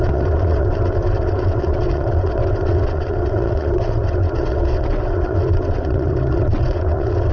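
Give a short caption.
Jet ski engine running steadily at an even speed.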